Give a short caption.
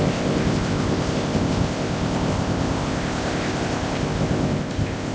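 Water rushing and churning along the hull of the moving car ferry Queen of Oak Bay, with wind on the microphone. A steady low hum runs underneath.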